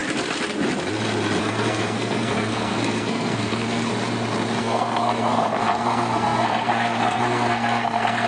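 Electric kitchen blender running with a jar of mango, milk, ice cream and ice. It clatters at first as the ice and fruit hit the blades, settles into a steady motor hum about a second in as the mix turns to a smooth shake, and cuts off suddenly at the end.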